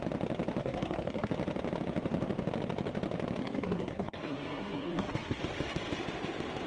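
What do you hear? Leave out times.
Battlefield gunfire and explosions.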